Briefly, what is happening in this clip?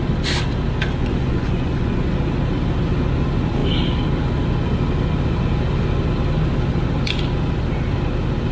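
Commercial refrigeration unit running steadily with its fan.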